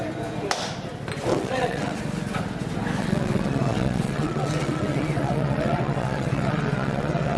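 Voices of players and onlookers calling out and talking over one another during a kabaddi raid. There are two sharp claps or knocks, about a half and one and a half seconds in, and a steady low hum underneath that grows from about two and a half seconds in.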